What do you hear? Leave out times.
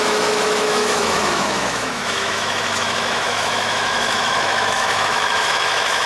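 Four-row rice combine harvester's engine restarted after stalling: a brief crank.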